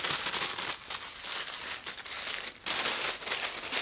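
Tissue paper crinkling and rustling as it is unfolded by hand to unwrap a small item, with a short pause about three seconds in.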